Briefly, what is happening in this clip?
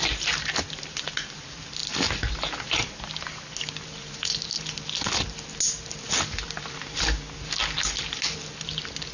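Clear slime mixed with crushed makeup being kneaded, pressed and stretched by hand, giving irregular sticky clicks and crackling pops.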